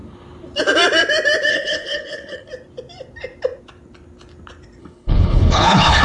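A person laughing, a quick run of short ha-ha bursts that fades out over about three seconds. Near the end a louder, noisy sound with voices cuts in suddenly.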